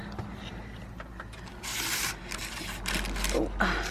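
Curtain fabric rustling and scraping as it is handled up close, in several short bursts from about two seconds in, over a low rumble. A short "ooh" comes near the end.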